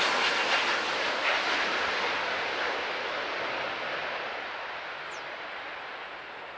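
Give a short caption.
Airbus A350's Rolls-Royce Trent XWB engines at take-off thrust as the jet rolls, lifts off and climbs away: a loud roar with a steady whine that drops in pitch as the aircraft passes.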